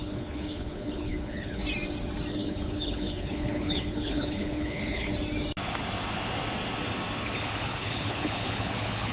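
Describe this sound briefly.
Outdoor ambience: birds chirping and insects trilling, over a low steady hum.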